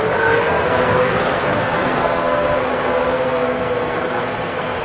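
Engines of a slow line of approaching parade vehicles, a steady hum with a low engine drone.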